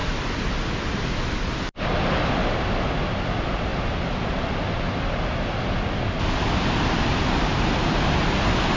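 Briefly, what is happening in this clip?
Steady, loud roar of Dettifoss waterfall.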